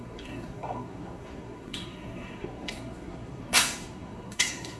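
Close-miked eating sounds of a person chewing a mouthful of omurice: small wet mouth clicks, then two louder short smacking sounds a little under a second apart, past the middle. A steady low hum runs underneath.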